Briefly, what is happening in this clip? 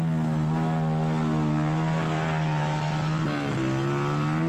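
Dirt bike engine revving while climbing a muddy hill, its pitch wavering up and down.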